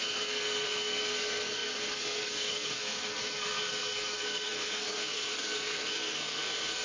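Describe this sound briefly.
Bridge saw's large diamond disc cutting through a stone slab under a water spray: a steady whine over a continuous hiss.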